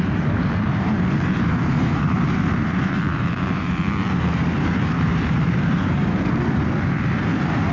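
Several motocross dirt bikes racing on the track, their engines running hard in a steady, continuous blend that doesn't let up.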